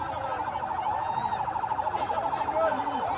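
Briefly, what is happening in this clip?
A siren-like tone, held steady in pitch but warbling rapidly, sounds throughout, with scattered short rising-and-falling calls around it.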